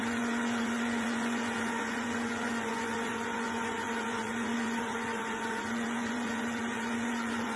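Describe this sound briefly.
Vitamix blender running at high speed, blending a thick vegetable soup.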